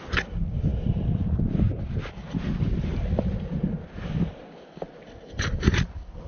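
Hands and shoes scraping on rock during a crack climb, with two sharp scrapes near the start and two near the end, over a low rumble of wind on the microphone.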